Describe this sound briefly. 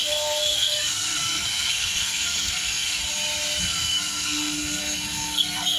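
CNC router spindle running at speed with its bit cutting through 18 mm PVC board: a steady high whine over the hiss and rumble of the cut.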